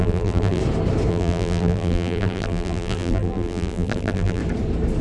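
Diesel bus engine running with a steady low rumble, heard from inside the passenger cabin, with several short rattles and clicks from the bus interior.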